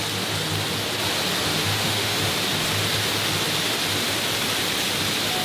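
Waterfall spilling over layered rock ledges: a steady hiss of falling and splashing water.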